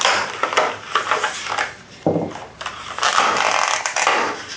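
Stiff clear plastic clamshell packaging crackling and clicking as it is pried apart and handled, with a heavier knock about two seconds in.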